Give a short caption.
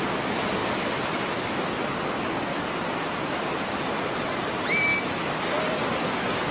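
Heavy surf breaking along a sandy beach: a steady rush of waves and foam.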